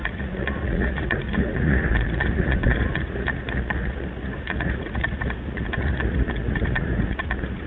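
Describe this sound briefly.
Mountain bike on the move: a steady rush of tyre and wind noise with frequent small clicks and rattles.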